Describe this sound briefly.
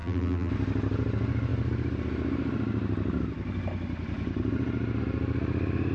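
Triumph Scrambler 1200 XC's parallel-twin engine running as the motorcycle rides at low speed, its revs rising and falling back several times through the gears.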